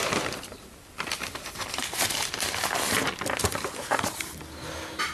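Crinkling and rustling of something being handled, in quick irregular bursts that thin out near the end.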